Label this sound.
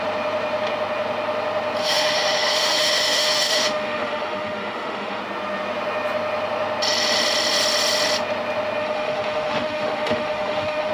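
lathe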